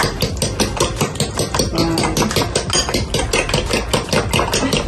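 A fork beating eggs by hand in a bowl, clicking against the bowl in a quick, even rhythm of about six or seven strokes a second.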